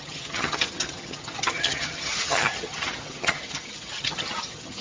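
Curry sizzling in a wok over a wood fire, a steady faint hiss with scattered small crackles and pops.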